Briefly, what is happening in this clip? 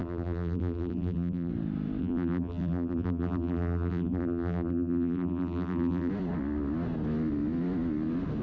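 Motocross dirt bike engine, heard from onboard, revving up and down over and over as the rider accelerates down the straights, shifts and rolls off into the corners.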